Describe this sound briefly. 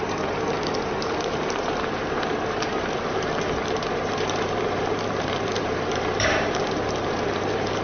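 Potato crepe batter sizzling gently in an oiled non-stick pan on low heat, a steady fine crackle over a low hum.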